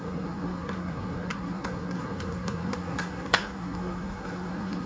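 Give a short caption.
A steady low electrical hum of room machinery, with a few light clicks of a spoon and fork against a plastic food container.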